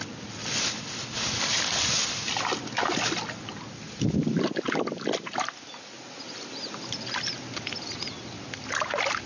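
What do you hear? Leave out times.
Hands splashing and sloshing in shallow muddy water among grassy plants, in a series of irregular short bursts.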